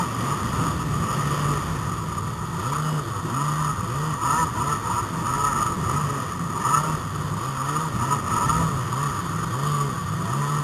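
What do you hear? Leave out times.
Jet ski engine running over choppy water, its pitch stepping up and down again and again as the throttle and load change, over a steady rush of water and wind noise.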